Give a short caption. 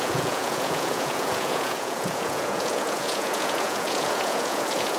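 Heavy rain falling steadily on a wet street, an even hiss of drops and splashes.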